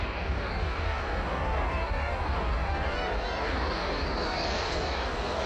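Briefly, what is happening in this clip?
Boeing 777 jet engines at takeoff thrust during the takeoff roll: a loud, steady rumble.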